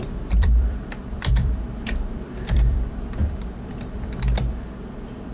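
Computer keyboard keystrokes and clicks at an uneven pace, several with a dull low thud, as shortcut keys are pressed to edit 3D shapes in Blender.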